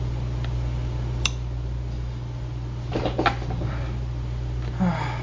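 Steady low electrical hum, with a sharp click about one and a half seconds in and a few light knocks on the tabletop around three seconds in. A brief voiced sound near the end.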